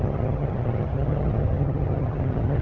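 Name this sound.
volcano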